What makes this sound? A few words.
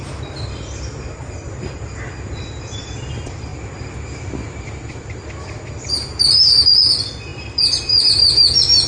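squirrel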